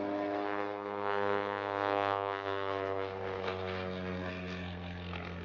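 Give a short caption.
Pitts Special aerobatic biplane's piston engine and propeller running in flight.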